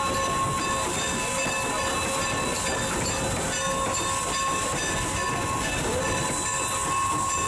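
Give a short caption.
Norfolk and Western #475, a 4-8-0 steam locomotive, running slowly and steadily, heard up close at its front.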